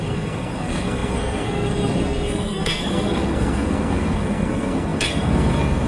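Two light metal taps, about two seconds apart, of a steel rod striking a Scorpio AC blower motor. The motor is jammed in its plastic squirrel-cage fan and is being knocked loose.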